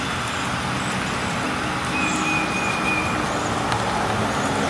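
Outdoor ambience: a steady hiss with a low hum of distant traffic underneath. A faint, high, steady whistle sounds about two seconds in and lasts just over a second.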